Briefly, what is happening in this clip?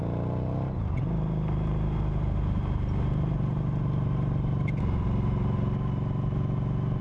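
Harley-Davidson Night Rod Special's liquid-cooled Revolution V-twin running under way, heard close up from the rear footpeg. The engine note rises and falls with the throttle.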